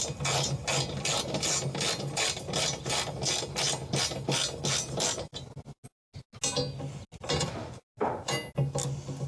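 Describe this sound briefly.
Hand ratchet wrench clicking in quick runs as its pawl ratchets back and forth while turning the bolts of a skid steer's side access panel, with short pauses between runs.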